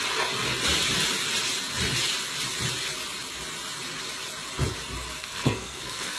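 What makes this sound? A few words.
sink water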